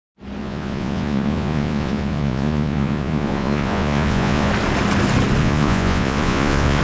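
Jet ski engine running with a steady hum under wind and the rush of water. The sound cuts out completely for a moment just after the start, and the engine's hum drops to a lower pitch near the end.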